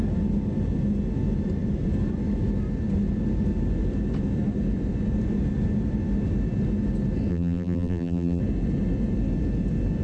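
Steady roar of an IndiGo airliner's engines heard from inside the passenger cabin during the climb after take-off, with a constant low hum and faint steady whine above it.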